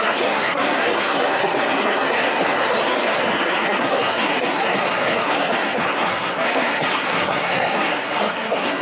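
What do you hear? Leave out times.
Loaded freight train of high-sided Eaos open wagons rolling past, a steady rumbling clickety-clack of wheels over rail joints.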